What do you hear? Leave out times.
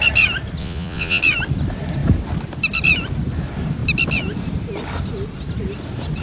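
A bird calling over and over.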